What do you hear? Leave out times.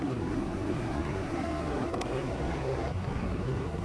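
Sport motorcycle engines at highway speed: the onboard Aprilia Tuono V4 Factory with a KTM Super Duke 1290 R riding alongside. The engine pitch climbs and steps back down several times under hard throttle, over a heavy, steady rush of wind on the microphone.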